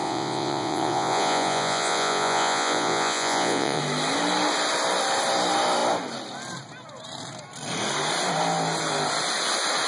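Loud drag-racing engines revving, their pitch rising and falling again and again, with a brief drop in level about six and a half seconds in.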